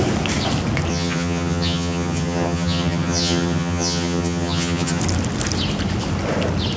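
Birds chirping: short, high, falling chirps repeated about once a second, over a steady low hum.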